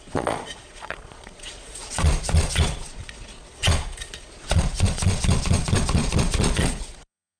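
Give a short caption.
Metal clinking and tapping on the aluminium halves of a snowblower auger wormcase as they are pried and worked apart with a metal tool.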